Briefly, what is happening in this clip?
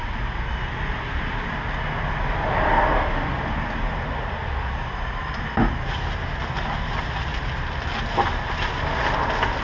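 Plastic packaging and cardboard rustling and crinkling as small car parts are handled and unwrapped.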